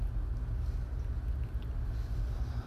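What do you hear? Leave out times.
Close-miked eating of a soft mango cream cake: a plastic spoon scooping with scattered sharp clicks, with chewing and mouth sounds, over a steady low rumble.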